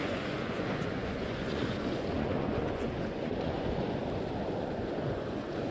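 Sea waves washing against shoreline rocks, a steady rushing noise, with wind buffeting the microphone.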